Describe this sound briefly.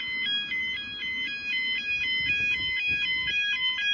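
Level crossing audible warning alarm sounding, a steady repeating two-tone warble that warns a train is approaching and the road is closing.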